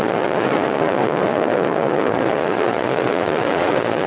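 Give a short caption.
Soyuz rocket engines, its four strap-on boosters and single core engine, firing at liftoff as the rocket climbs from the pad: a steady, dense roar of noise.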